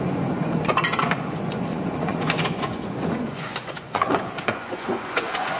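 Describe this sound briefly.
Vehicle running, with steady engine and road rumble and scattered clicks and knocks.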